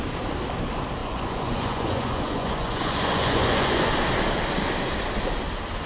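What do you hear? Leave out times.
Ocean surf breaking on a sandy beach.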